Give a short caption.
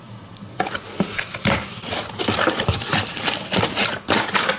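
Cardboard firework boxes and packaging being handled and shifted about.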